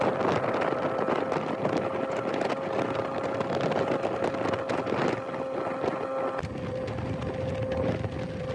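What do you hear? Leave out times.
Motorcycle engine running at a steady, even pitch while riding, with wind rushing and buffeting over the microphone.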